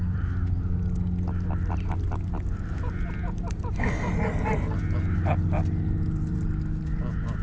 Ducks and a Plane - Golden Valley, Malvern, UK
I am sitting on a bench surrounded by geese and ducks so close they are treading on the mics sometimes. In front of me is a large lake and in the background a half a mile away sits the dark mass of the Malvern Hills. A plane wanders up, probably from Staverton Airfield not too far away. It practices a few manoeuvers and suddenly makes a sharp turn changing the engine note. The geese continue to beg for my lunch.
West Midlands, England, United Kingdom, 4 November 2020, 14:00